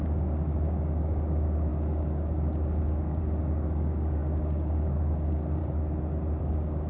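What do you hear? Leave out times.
Steady cabin noise of a Boeing 737-800 in flight: a deep, even drone of the CFM56 engines and airflow with a couple of steady tones in it, and faint crinkling of a paper wrapper being handled close by.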